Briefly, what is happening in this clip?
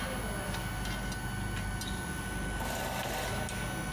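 Steady hum of an assembly line.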